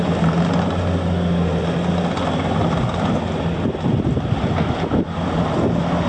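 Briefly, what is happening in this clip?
Bobcat T650 compact track loader's diesel engine running steadily while the machine raises its bucket and drives about, with scattered clanks from the tracks and loader arms.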